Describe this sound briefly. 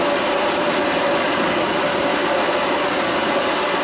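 Water polo players swimming hard and splashing in a pool: a steady, dense wash of churning water. It is the drill video's sound, played back over a hall's loudspeakers.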